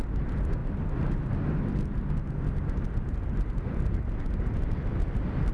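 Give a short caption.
Motorcycle riding at highway speed, heard from a helmet camera: steady rushing wind over the microphone with crackling buffeting and the engine's drone underneath.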